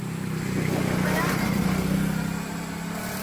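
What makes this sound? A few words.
motor vehicle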